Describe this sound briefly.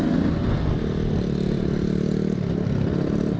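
300cc two-stroke enduro motorcycle engine heard from on the bike while it is ridden, its pitch rising and falling again and again as the throttle is opened and closed.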